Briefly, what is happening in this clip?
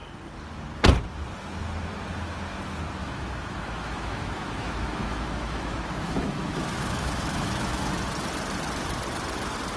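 Volkswagen Polo engine idling steadily, with two loud slams.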